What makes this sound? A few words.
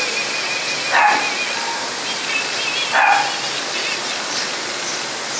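dog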